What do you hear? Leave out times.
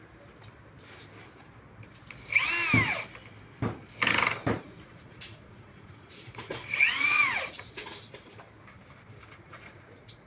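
Handheld corded electric drill run in five short bursts, drilling into a laminated board. Each time its motor spins up to speed and winds down again.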